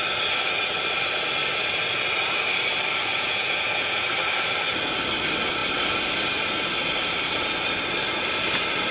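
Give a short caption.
Pressure lantern hissing steadily.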